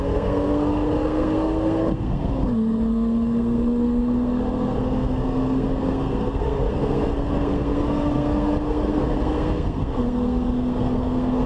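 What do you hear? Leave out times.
VW Golf 3's VR6 engine at full throttle, heard from inside the cabin, pulling hard through the gears.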